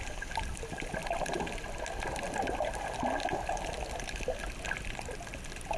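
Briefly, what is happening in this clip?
Water sloshing and gurgling, heard underwater, coming in uneven swells with scattered faint clicks.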